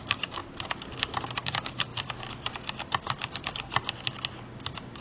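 Typing on a Filco Majestouch-2 mechanical keyboard with steel-plate-mounted Cherry MX switches: a fast, uneven run of key clicks, several a second, thinning briefly a little before the end.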